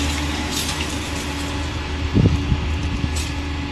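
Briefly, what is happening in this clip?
A steady low mechanical hum that slowly fades.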